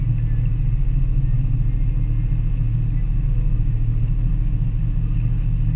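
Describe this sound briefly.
Twin Suzuki outboard motors running steadily at low speed, a constant low hum with no change in pitch.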